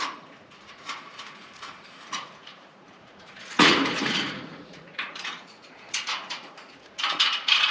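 Things being handled and set down: irregular knocks and clatters, with a louder rattling clatter about three and a half seconds in and a quick run of knocks near the end.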